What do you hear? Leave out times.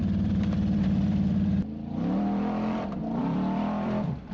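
Formula Offroad street-legal Jeep's engine revving hard, its pitch rising and falling again and again as the throttle is worked on a steep gravel climb.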